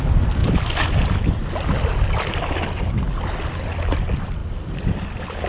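Wind buffeting the microphone with a steady low rumble, over small harbour waves lapping and splashing irregularly against shoreline rocks.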